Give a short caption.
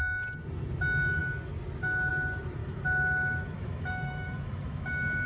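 A 2005 Ford Excursion's 6.8-litre V10 starts and idles, heard from inside the cab.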